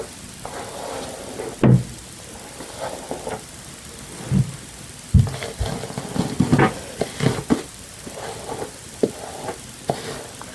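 Scattered knocks and bumps, the sharpest about two seconds in and several more in the middle, with soft rustling between them as long hair is handled and gathered into pigtails.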